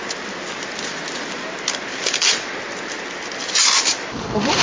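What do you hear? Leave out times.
Plastic sheeting rustling and crinkling in a few short bursts as a wrapped mould is handled.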